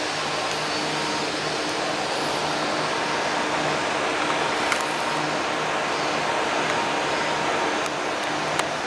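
Steady mechanical air-handling drone with a low hum running under it, with two faint clicks, one about four and a half seconds in and one near the end.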